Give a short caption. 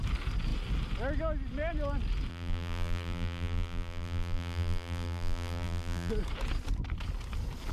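Wind buffeting an action camera's microphone over the tyre rumble and rattle of a mountain bike riding fast down bare sandstone slab, a steady loud rush throughout.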